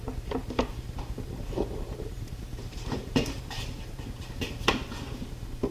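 Light scattered clicks and taps of small parts and wires being handled on a wooden workbench, over a faint steady low hum.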